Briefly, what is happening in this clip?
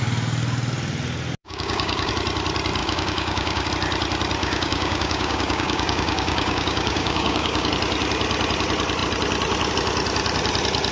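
A farm tractor's diesel engine running steadily at close range as it pulls a planter along the furrows, its firing an even, rapid throb.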